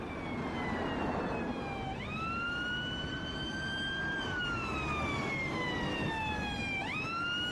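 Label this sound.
ambulance siren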